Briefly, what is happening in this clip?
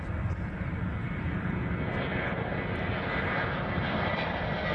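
Twin-engine Boeing 777 jet engines at takeoff power, a loud steady noise with a high fan whine that falls in pitch as the airliner climbs away past the microphone.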